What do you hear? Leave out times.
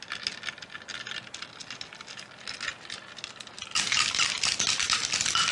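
Ice cubes rattling and clinking inside a stainless steel cocktail shaker being shaken hard.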